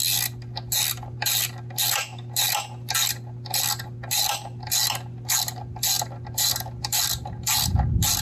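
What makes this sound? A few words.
ratchet wrench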